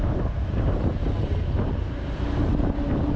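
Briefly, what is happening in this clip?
Road traffic and engine rumble heard from a moving vehicle, with wind buffeting the microphone.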